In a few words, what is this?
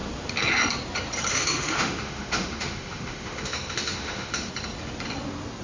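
trolling motor housing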